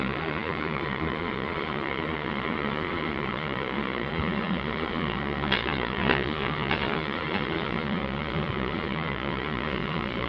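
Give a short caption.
Long-reach hydraulic excavator running steadily, its diesel engine and hydraulics making a continuous drone as the bucket works along the canal bed.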